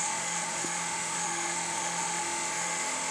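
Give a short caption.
Spray equipment for under-chassis painting: a machine drone with a steady whine.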